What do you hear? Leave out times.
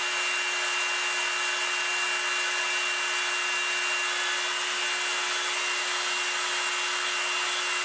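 Proxxon MF 70 mini milling machine, CNC-converted, cutting aluminium with a small end mill: a steady high-speed spindle whine with a hissing cutting noise. The sound holds level and pitch throughout.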